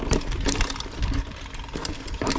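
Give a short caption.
Mountain bike descending a dirt forest trail: continuous rattling and knocking from the bike over roots and stones, and tyre noise on the dirt.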